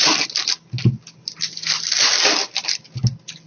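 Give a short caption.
Foil trading-card packs being torn open one after another.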